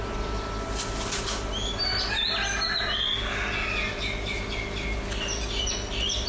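Small birds chirping: many short, quick high chirps from about two seconds in, over a steady low hum.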